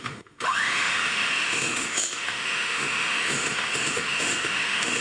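Electric hand mixer with twin beaters switched on after a few clicks: its motor whine rises quickly about half a second in, then runs steadily as the beaters work an egg into thick choux pastry dough.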